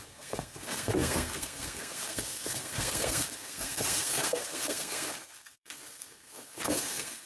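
Thin plastic carrier bags rustling and crinkling as they are lifted and handled, with a sharper burst of rustling near the end.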